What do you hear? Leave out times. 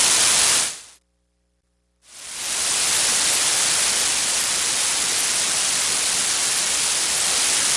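Loud, steady static hiss from a fault in the meeting's audio feed, drowning out the room.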